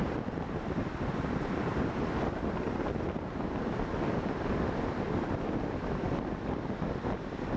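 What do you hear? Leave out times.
Steady, loud wind buffeting the microphone of a camera riding on a moving vehicle at road speed, with vehicle and road noise underneath.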